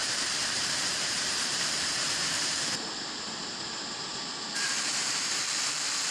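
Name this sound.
textile machinery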